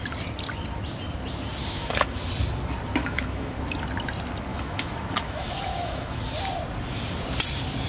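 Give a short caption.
Water sloshing and trickling in a stainless steel bowl as whole koi fish (climbing perch) are rinsed by hand and lifted out into another steel bowl.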